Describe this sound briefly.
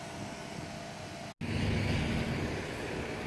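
Steady car noise heard from inside a slowly moving vehicle: the engine running with a low hum and a haze of road and cabin noise.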